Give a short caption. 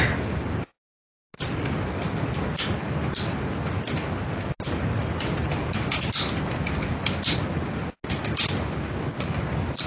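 Typing on a laptop keyboard.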